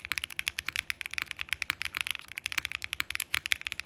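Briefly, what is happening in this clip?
Continuous typing on a Dots87 mechanical keyboard with Briny switches, a polycarbonate plate and GMK Oblivion keycaps.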